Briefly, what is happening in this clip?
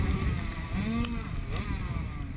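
Minicross motorcycle engine racing around a dirt track, heard close up from a camera on the bike, its pitch rising and falling over and over as the throttle is opened and shut, with short drops where the rider rolls off.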